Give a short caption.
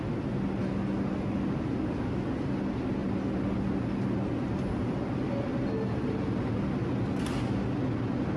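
New York City subway train pulling out of the station: a steady rumble of wheels on rail with a low motor hum.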